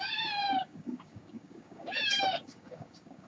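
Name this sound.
kitten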